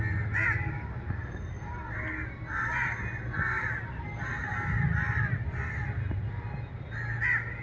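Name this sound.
crow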